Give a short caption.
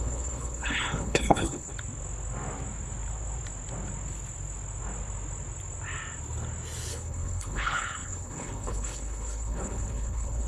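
Steady high-pitched drone of insects in unbroken chorus.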